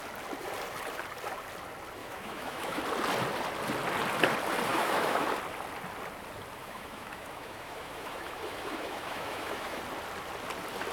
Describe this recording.
sound of the tide, Small fishing port, Birdsong, Sound of the waves, Zoom H2n MS +XY